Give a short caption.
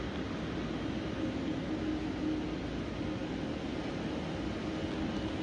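Steady rumble and hum of a high-speed electric train standing at an underground station platform.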